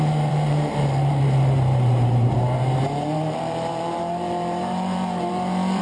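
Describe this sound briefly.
A VW Fusca (Beetle) race car's air-cooled flat-four engine at racing speed, heard from inside the cabin. Its note climbs as the car accelerates and drops sharply at each gear change, several times over.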